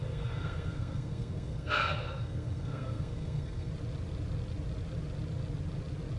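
Steady low background rumble, with one short, sharp sniffle about one and a half seconds in from a person who has been crying.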